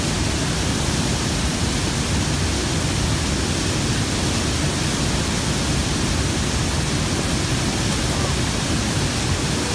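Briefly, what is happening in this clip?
Water pouring over a dam spillway and rushing through whitewater rapids: a steady, unbroken rush, heaviest in the low end.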